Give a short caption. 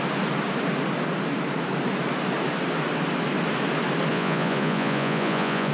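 Steady wash of ocean surf against a rocky shore, swelling and easing slowly.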